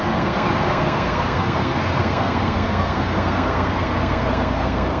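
Coach bus driving, with a steady mix of engine and road noise.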